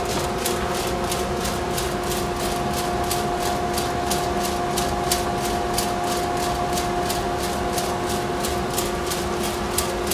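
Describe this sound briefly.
Dust collector running with a steady two-note hum.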